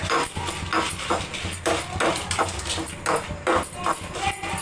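Steel spoon stirring dried red chillies and coriander seeds in a small aluminium pan, with irregular clinks and scrapes of spoon on metal and the dry spices rattling. The spices are dry-roasting without oil in the pan's leftover heat, the stove just switched off.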